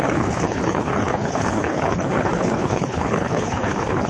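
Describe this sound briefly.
Wind rushing over the microphone held out of a moving passenger train, over the steady rumble of the coach's wheels on the rails.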